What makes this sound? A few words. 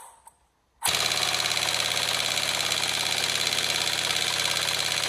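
airsoft rifle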